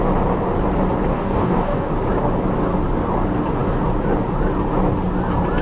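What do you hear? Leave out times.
Police cruiser in pursuit at speed: steady engine and road rumble.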